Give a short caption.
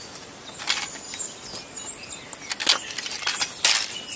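Songbirds singing in short bursts.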